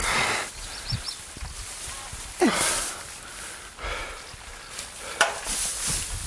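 Irregular bursts of rustling and scraping as hay bales are handled and stacked.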